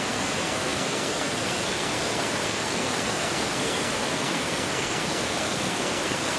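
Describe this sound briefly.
Waterfall: a large volume of water pouring down steep rock slabs in a steady, even rush.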